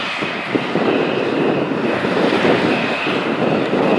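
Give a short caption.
John Deere 9R-series four-wheel-drive tractor's big diesel engine working under load as it pulls a chisel plow, with a steady high whine over the engine noise. The loudness swells and eases.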